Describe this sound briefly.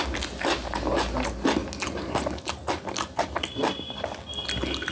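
Close-miked mouth sounds of a person eating curried boiled egg and chicken by hand: chewing with a quick run of wet smacks and clicks.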